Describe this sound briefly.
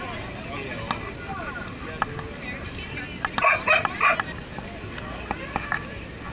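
Dog barks in short runs of several quick, sharp barks.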